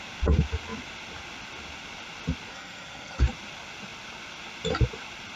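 A few faint, short taps and soft clicks, about five spread over several seconds, from a computer mouse and keyboard being used, with quiet room hiss between.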